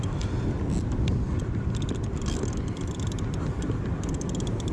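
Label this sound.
wind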